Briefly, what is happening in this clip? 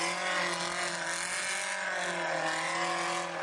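Off-road 4x4's engine revving repeatedly.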